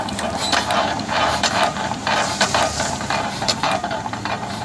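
12 hp single-cylinder stationary engine being hand-cranked: irregular mechanical clicks and clacks as it is turned over by the crank handle, the engine not yet firing.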